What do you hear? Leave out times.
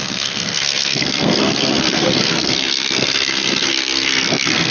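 De Havilland Tiger Moth biplane's engine and propeller running as it climbs out after take-off.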